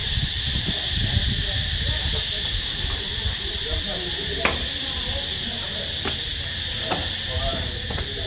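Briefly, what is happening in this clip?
Steady, high-pitched drone of insects that goes on without a break.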